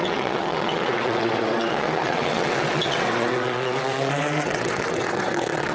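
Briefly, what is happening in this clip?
Rally car engine at full race pace, revs climbing and falling with gear changes.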